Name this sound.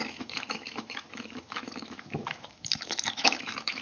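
eating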